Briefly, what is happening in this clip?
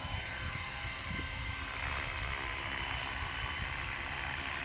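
Align 450-class electric RC helicopter spooling up.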